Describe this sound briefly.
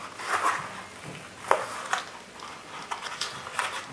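Nylon belt holster being handled and its retention strap folded over and snapped shut.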